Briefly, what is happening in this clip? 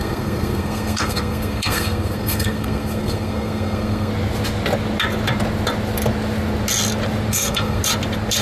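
Quarter-inch-drive hand ratchet with a swivel 8 mm socket clicking as it runs down transmission oil pan bolts.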